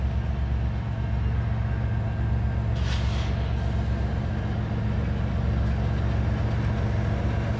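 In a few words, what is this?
train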